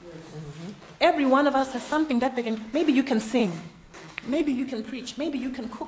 VHS, Hamm, Germany - What can we do as women here and now...
Yvonne's "Empowerment-Day" speech...
5 July 2014